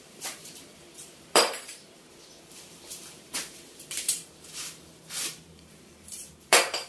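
Metal tongs and a burning sawdust charcoal briquette clinking and knocking as the briquette is picked out of a metal grill tray, dropped on a concrete floor and picked up again. There are two sharp, loud knocks, about a second in and near the end, with lighter clinks between them.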